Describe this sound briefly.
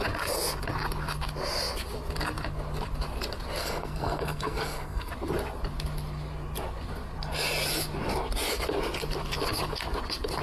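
Close-up eating sounds: a spoon scraping meat and tomalley from a steamed lobster, chewing, and gloved hands handling the hard shell with many small clicks, taps and scrapes, over a faint low hum.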